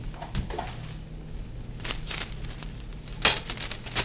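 Handling noise from a handheld camera being swung about: rustling and several sharp knocks, the loudest about three and a half seconds in.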